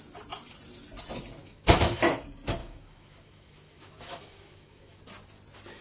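A metal baking tray knocking and clattering as it is handled, loudest in a burst of sharp knocks about one and a half seconds in, with a few lighter clicks and knocks around it.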